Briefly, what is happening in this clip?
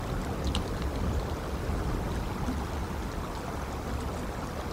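Steady, faint rushing outdoor background noise.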